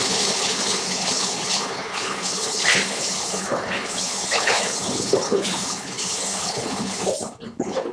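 Bathroom tap running into a sink, with a few light knocks against the basin, cut off about seven and a half seconds in.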